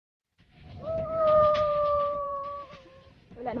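A woman's long, held cry of about two seconds, a single sustained pitch that sags slightly at the end, then laughter starting near the end.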